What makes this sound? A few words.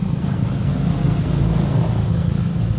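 ambient noise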